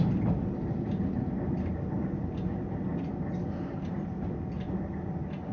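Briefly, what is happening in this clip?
Diesel railcar running along the track, heard from inside the car: a steady engine drone with scattered wheel clicks over the rails.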